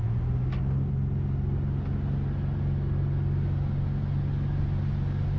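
A boat's outboard motor runs underway with a steady low hum. Its pitch steps up slightly about half a second in, then holds steady over a hiss of rushing water and wind.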